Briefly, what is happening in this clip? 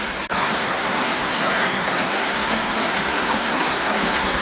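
Fast-flowing stream rushing over rocks, a steady rush of water.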